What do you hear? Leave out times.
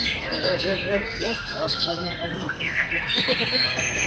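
A dense chorus of caged songbirds, white-rumped shamas among them, singing loudly and over one another without a break: many overlapping trills, whistles and harsh calls at a songbird contest.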